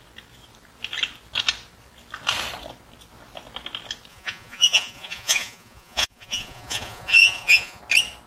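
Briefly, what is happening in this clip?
Gloved hands handling an old metal Allis-Chalmers toy tractor.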